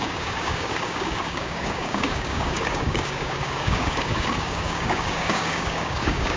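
Engine of an amphibious trike (ultralight flying boat) running with a faint, steady drone, over a rushing haze of water and wind noise.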